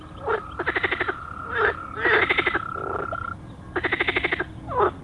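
A toad calling: three pulsed trills, each under a second long at about a dozen pulses a second, with short sweeping chirps in between.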